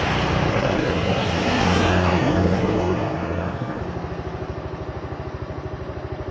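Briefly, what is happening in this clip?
Motorcycle engine running as the bike rolls at low speed, with wind rushing over the camera microphone.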